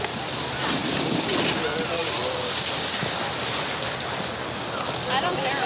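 Skis sliding over packed, tracked snow: a steady scraping hiss that swells about half a second in and stays louder through the middle, with faint voices in the background.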